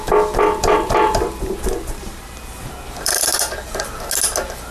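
Ratchet wrench with a 6 mm hex bit clicking in short runs while loosening the front axle pinch bolts: a quick series of strokes, about four a second, at the start, then sharper bursts about three and four seconds in.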